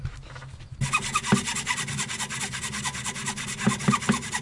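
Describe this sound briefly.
Wooden frame saw with a narrow metal blade cutting a timber post by hand: rapid back-and-forth rasping strokes.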